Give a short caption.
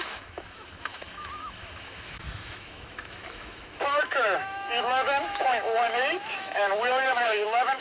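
Ski edges scraping and hissing on snow as slalom racers carve past, heard as a few short loud swishes.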